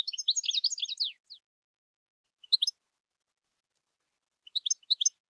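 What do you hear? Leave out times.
Small bird chirping.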